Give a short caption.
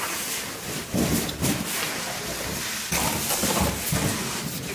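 Cardboard stage props being shifted and bumped by hand: a series of irregular knocks and thumps with some scraping.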